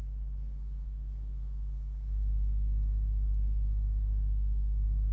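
Steady low hum that steps up in loudness a little under two and a half seconds in.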